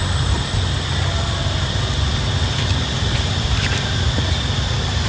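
Steady outdoor background: a constant high-pitched drone over a low hum, with no distinct event standing out.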